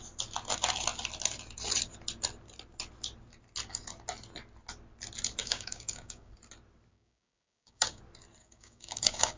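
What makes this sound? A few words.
plastic bag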